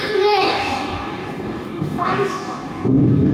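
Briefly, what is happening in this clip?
Children's voices speaking through stage microphones in a large hall, in several drawn-out phrases with short pauses between them.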